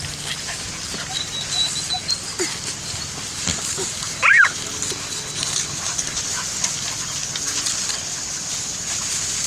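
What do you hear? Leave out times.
Old English Sheepdog puppies at play.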